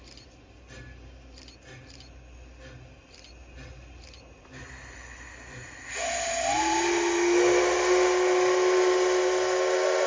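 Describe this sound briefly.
Steam locomotive whistle (the SL Ginga's JNR Class C58 239) sounding one long blast of several tones at once.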